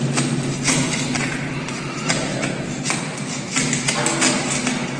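Small metal scraper blade scratching white paint off concrete in short, irregular strokes, heard as sharp scrapes and clicks.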